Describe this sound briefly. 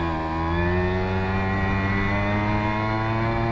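Simson two-stroke moped engine running under way.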